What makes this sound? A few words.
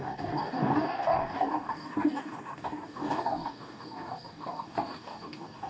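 construction machinery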